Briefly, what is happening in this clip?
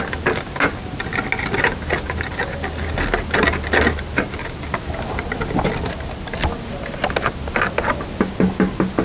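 Scattered clicks and knocks of a plastic-capped antifreeze bottle being unscrewed and handled.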